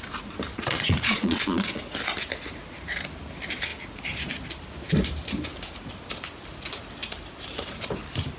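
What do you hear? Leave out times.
Paper cut-out leaves handled and bent by hand: faint crinkling and rustling with scattered light clicks.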